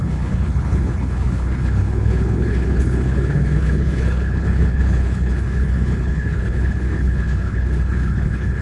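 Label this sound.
car engine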